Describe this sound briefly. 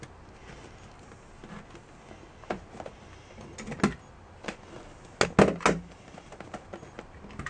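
Irregular clicks, taps and knocks as an upholstered mini bike seat and its metal mounting bracket are handled and turned over on a wooden workbench.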